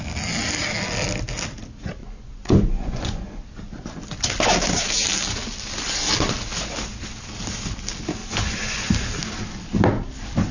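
Plastic shrink-wrap film being cut with a folding knife and torn and crinkled as it is pulled off a cardboard box, with a few sharp knocks from handling the box, the loudest a little over two seconds in.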